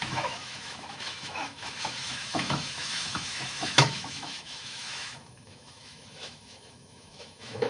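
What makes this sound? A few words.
kitchen handling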